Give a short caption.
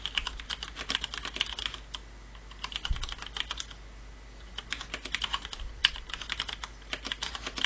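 Touch-typing at about 60 words a minute on a Cherry G80-3000S tenkeyless mechanical keyboard with tactile, non-clicky Cherry MX Brown switches, PCB-mounted with no plate. A dense, even run of key strokes.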